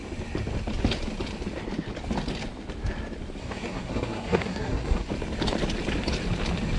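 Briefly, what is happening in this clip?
Mountain bike riding over a rough trail: a low rumble of wind on the microphone under a continuous rattle and clicking from the bike.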